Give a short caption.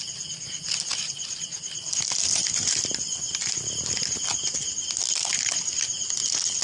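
Charred, brittle sal leaves of a fire-roasted leaf parcel crackling and crinkling in irregular bursts as they are torn and peeled away by hand. Under it, a steady chorus of crickets.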